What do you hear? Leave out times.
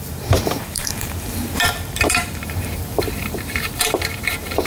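Irregular small metallic clicks, clinks and light knocks from handling a screw and a metal clothesline spreader bar with its joiner, with a few sharper knocks.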